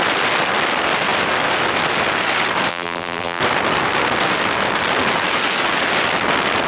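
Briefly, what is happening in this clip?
Steady, loud rush of wind over the onboard GoPro on an X8 FPV plane in flight, with a thin high whine over it.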